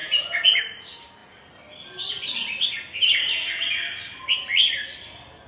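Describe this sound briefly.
Caged red-whiskered bulbul singing.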